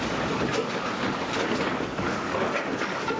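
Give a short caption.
Maskin Mekano Ls 1202 PD mobile soil screening plant running while screening topsoil: a loud, continuous rattling and clattering of soil clods on the shaking screen mesh and conveyor.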